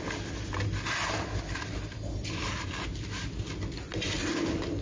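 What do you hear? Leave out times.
Hands pressing and turning brinjal slices in a dry semolina-and-spice coating on a plate: soft, irregular gritty rustling and rubbing.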